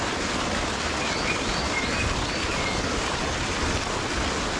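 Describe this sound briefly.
Outdoor ambience: a steady rushing background with birds calling in repeated runs of short high chirps.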